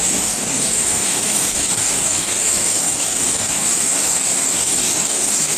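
Heavy rain pouring down in a storm, a loud, steady hiss.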